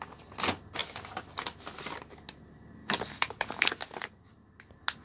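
Plastic snack pouches crinkling and rustling as they are handled, in two spells of a couple of seconds and about a second, with a couple of sharp clicks near the end.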